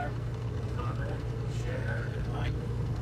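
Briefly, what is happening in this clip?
Truck cab interior while driving on the highway.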